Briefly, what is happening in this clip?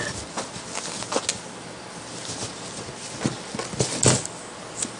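Baby cinnamon capuchin monkey scrambling over a towel-covered couch and pawing at a mirror: scattered light scuffs and taps.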